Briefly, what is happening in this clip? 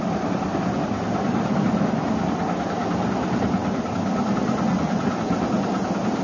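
Ride-on miniature railway train rolling along the track, its wheels and running gear making a steady running noise.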